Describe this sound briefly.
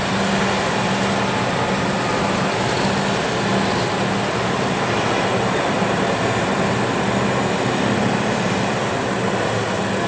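Liebherr R 996 hydraulic mining excavator running steadily as it digs and loads a haul truck.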